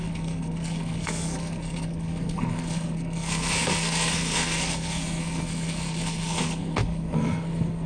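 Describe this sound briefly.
Steady low hum inside a car cabin.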